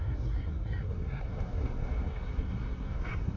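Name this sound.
variometer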